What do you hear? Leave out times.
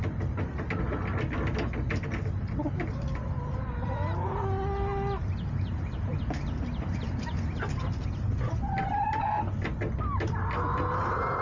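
Backyard hens clucking and calling on and off.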